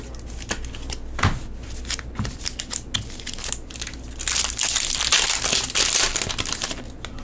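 Foil trading-card pack wrappers and plastic crinkling in the hands as a pack is torn open, with scattered crackles that grow into a dense burst of crinkling about four and a half seconds in.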